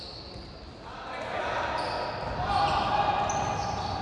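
Game sound of an indoor futsal match echoing in a sports hall: the ball being kicked and bouncing on the court, shoes squeaking on the floor and players calling out.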